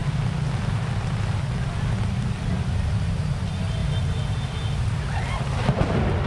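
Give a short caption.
Torrential typhoon rain pouring onto a flooded street: a steady hiss over a dense low rumble.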